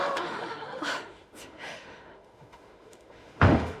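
Laughter that fades out over the first second or so, then a single short, loud thump near the end.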